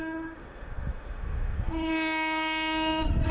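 Electric locomotive horn: a short blast, then about a second later a long steady blast, over a low rumble.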